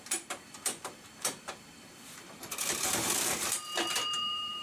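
Antique National Cash Register Model 542: a few sharp key clicks, then the hand crank is turned and the mechanism rattles for about a second, ending in the register's bell ringing and fading out slowly.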